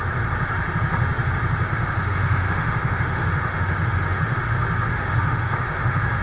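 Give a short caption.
Iveco GCBA 10/32 fire engine's engine running steadily to drive its water pump, which feeds the hose and spray, giving a constant low hum.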